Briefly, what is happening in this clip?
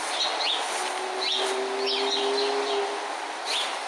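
Birds chirping and singing on and off in short calls over a steady background hum.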